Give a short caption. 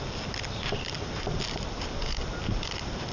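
Scissors snipping through the fins of a whole flounder.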